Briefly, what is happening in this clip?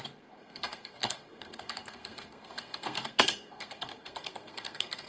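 Typing on a computer keyboard: irregular key clicks.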